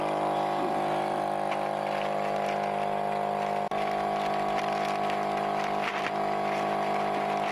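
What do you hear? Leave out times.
A motor runs steadily with a constant, even-pitched hum.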